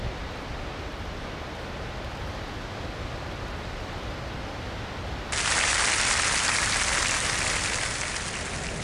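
Wind rumbling on the microphone over surf breaking on a rocky shore. About five and a half seconds in, a louder, steady hiss sets in abruptly.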